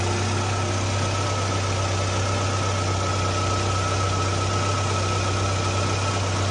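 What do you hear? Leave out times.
Honda B16B 1.6-litre DOHC VTEC inline-four idling steadily, heard up close from inside the engine bay: its mechanical sound is a steady low hum under an even haze, with a thin steady high tone running through it.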